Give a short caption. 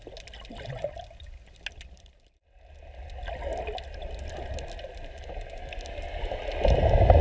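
Muffled underwater sound picked up by a submerged camera: water sloshing and bubbling.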